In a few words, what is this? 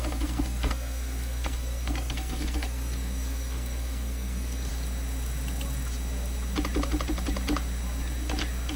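keyboard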